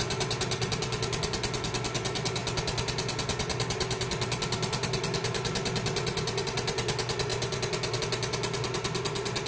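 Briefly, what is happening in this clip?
A 30-watt fiber laser engraving ceramic tile, its scanning head making a fast, even buzzing rattle over a steady hum.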